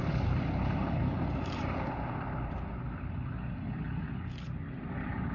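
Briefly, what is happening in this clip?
Four-engine WWII bomber's radial piston engines droning as it passes low with its gear down and climbs away, the rumble slowly fading.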